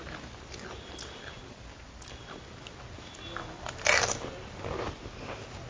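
Small crackles as a crisp fuchka (pani puri) shell is handled and filled, then one loud crunch about three and a half seconds in as the whole shell is bitten, followed by close-up chewing.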